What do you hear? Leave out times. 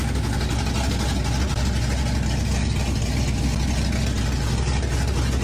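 Car engines idling with a steady low rumble over a haze of outdoor crowd noise.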